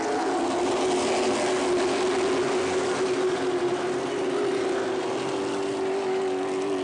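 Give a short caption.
A pack of stock cars racing together at full throttle.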